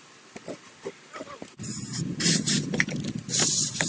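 Bricks being handled on a sheet-metal-topped table: quiet at first, then from about two seconds in a rough scraping with light knocks as a brick is slid and set down.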